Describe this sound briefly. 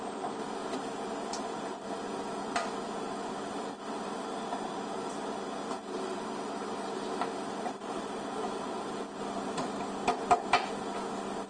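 A long knife cutting fish on a plastic cutting board.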